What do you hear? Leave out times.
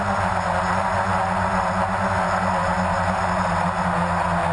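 Blade 350QX quadcopter's brushless motors and propellers running steadily in flight, recorded close by the on-board camera: a loud, steady hum whose pitch wavers slightly as the throttle changes.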